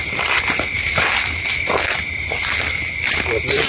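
Soft, irregular footsteps scuffing and crunching on dry, stony ground, over a faint steady high-pitched hum.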